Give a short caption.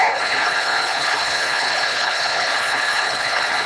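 Motor of a water pump running steadily, with a dog giving short barks now and then, about a dozen over the stretch.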